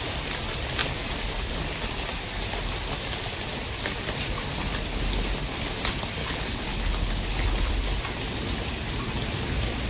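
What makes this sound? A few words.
ambience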